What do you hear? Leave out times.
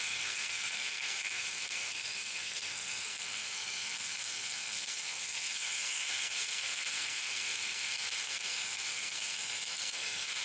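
Hot oil sizzling steadily in a nonstick pan as spice-marinated freshwater fish pieces shallow-fry.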